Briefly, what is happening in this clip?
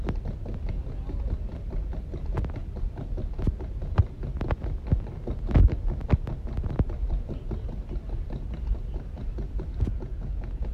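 Footsteps on a hard tile floor, an uneven run of sharp clicks over a steady low rumble.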